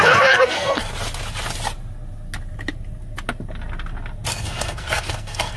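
A child's excited voice briefly, then the low steady hum inside a car cabin with scattered soft clicks and knocks.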